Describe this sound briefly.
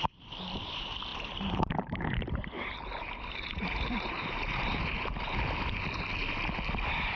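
Water rushing and splashing against an action camera held at water level on a surfboard, as the board paddles into and rides small waves.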